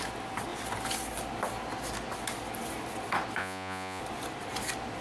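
Light handling of a cardstock booklet as ribbon is threaded through it: a few soft paper rustles and sharp little taps, over a faint steady hum.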